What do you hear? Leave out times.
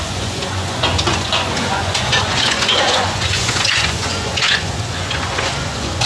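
Crab in sauce sizzling in a hot wok on a gas stove, with a metal ladle stirring and scraping against the wok, giving frequent sharp clinks over the steady sizzle.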